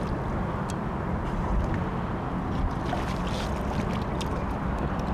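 Steady low rumbling noise of wind and water around a small open fishing boat, with a few faint knocks.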